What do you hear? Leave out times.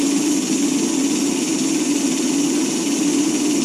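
Small electric wakasagi (smelt) ice-fishing reel winding in its line, its motor giving a steady, noisy whirr.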